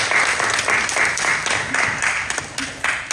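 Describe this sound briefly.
Audience applauding. The applause thins out.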